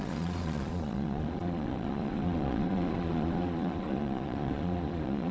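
Mercury 60 hp outboard motor on a 16-foot aluminium fishing boat running steadily at an even speed, a constant low hum with no change in pitch.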